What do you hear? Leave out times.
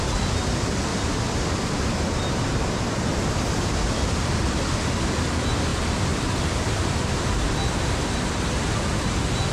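Steady, loud rush of a waterfall, white water pouring down a narrow rock gorge.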